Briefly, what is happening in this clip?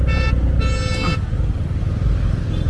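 Steady engine and road rumble of a motorcycle ride, with wind on the microphone.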